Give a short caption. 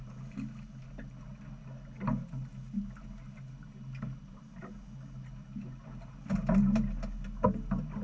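Boat engine running steadily at low speed, a constant low hum, with scattered knocks and clicks from gear and handling on the deck.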